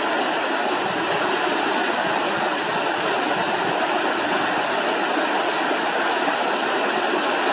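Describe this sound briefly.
Fast mountain creek rushing over rocks in small rapids: a steady, loud rush of water.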